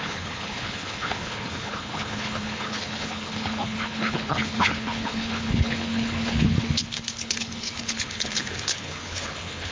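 White domestic ducks quacking, a few short calls in the middle, followed by a run of sharp crackling clicks about six and a half seconds in.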